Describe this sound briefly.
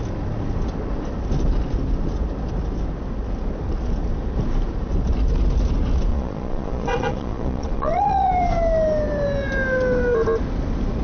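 Ambulance siren giving short whoops.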